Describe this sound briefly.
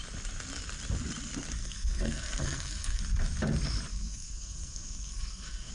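Steady high-pitched chirring of evening insects, with scattered soft knocks and clicks.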